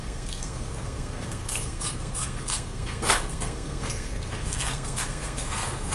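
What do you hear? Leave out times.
Close-up mouth sounds of a man chewing fried potatoes and lightly salted herring: an irregular run of small wet clicks and smacks.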